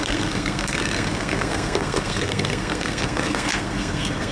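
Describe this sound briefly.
Paper rustling and crinkling as a magazine page is handled and pressed onto wet spray paint, with a few sharp clicks and taps, over a steady low background hum.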